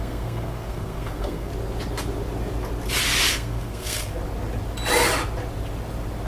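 Red cordless drill run in short bursts into a plywood camper wall panel, about six quick spurts, the longest and loudest about three seconds in, over a steady low hum.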